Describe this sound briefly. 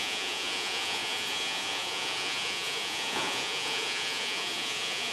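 A machine running steadily with a constant high whine over a lower hum, like an electric motor or fan.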